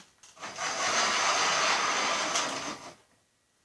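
The wooden carriage that holds the dust-collector pipe sliding along ceiling-mounted metal strut rails. It makes a steady, even sliding noise for about two and a half seconds, then stops abruptly.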